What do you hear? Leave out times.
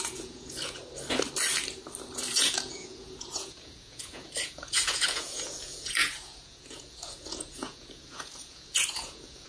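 Close-up crunchy bites and chewing of jocotes (small hog-plum fruits), heard as scattered crunches and mouth sounds.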